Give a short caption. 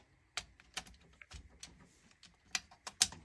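Irregular light clicks and knocks as spark plug caps and wires are handled and pushed down onto the spark plugs of a three-cylinder snowmobile engine.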